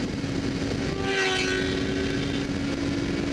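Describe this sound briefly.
Suzuki GSX650F inline-four engine running steadily at high revs at highway speed, under heavy wind rush on the microphone.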